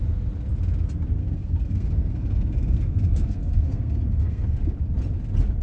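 Steady low rumble of a vehicle driving on a wet road, heard from inside the cabin, with a few light scattered ticks over it.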